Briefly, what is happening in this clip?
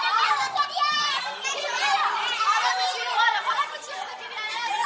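Overlapping chatter of several children and adults talking at once, with many high-pitched children's voices.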